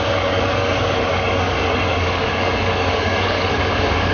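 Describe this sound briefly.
Shantui crawler bulldozer's diesel engine running steadily under load while pushing dirt, growing slowly louder.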